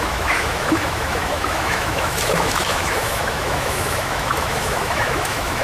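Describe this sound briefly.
Shallow stony river running steadily around the wading angler.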